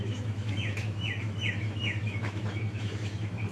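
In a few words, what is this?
bird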